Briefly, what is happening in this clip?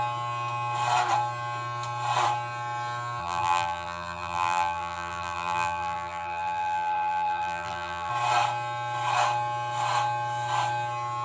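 Electric hair clippers running with a steady buzz while shaving a head.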